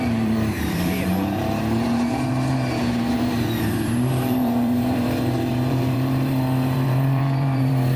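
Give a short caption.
Diesel pickup trucks at full throttle pulling a weight-transfer sled in a truck pull.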